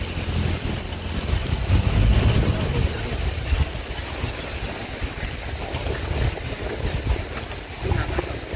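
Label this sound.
boat engine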